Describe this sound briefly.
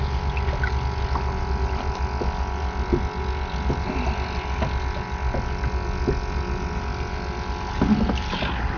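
Steady low hum of a small fishing boat's motor.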